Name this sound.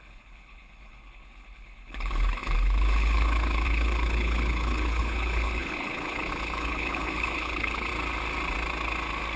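go-kart engine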